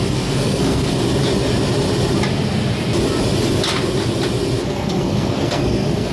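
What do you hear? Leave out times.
Busy restaurant kitchen noise: a steady mechanical rumble from the exhaust hood and gas-fired steamers, with steel plates and ladles clinking now and then and voices in the background.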